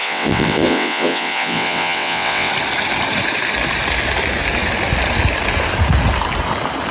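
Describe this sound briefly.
Fountain jets splashing into a stone basin, a steady hiss of falling water.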